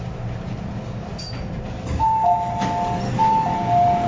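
Two-tone door chime of an MTR M-Train, a high note then a lower note, sounding twice about halfway through. Underneath it runs the steady low hum of the stopped train and the station.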